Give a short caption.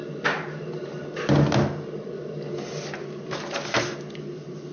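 Household handling sounds.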